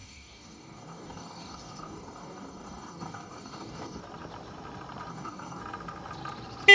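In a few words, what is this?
miniature locomotive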